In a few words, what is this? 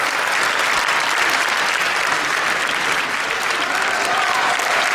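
applause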